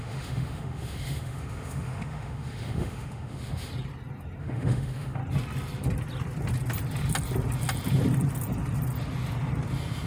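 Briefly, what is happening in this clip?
Car driving at low speed, heard from inside the cabin: a steady low drone of engine and tyres, with a few short knocks along the way.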